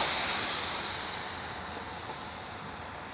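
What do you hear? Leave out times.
Amtrak passenger coaches rolling slowly past on yard track, a steady rushing rail noise.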